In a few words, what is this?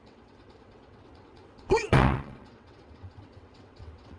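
thumps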